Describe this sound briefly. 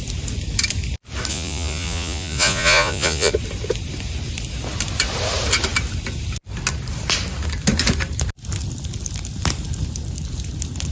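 Camp cookware and utensils being handled: scattered metal clinks and knocks in several short clips, over a low steady background rumble.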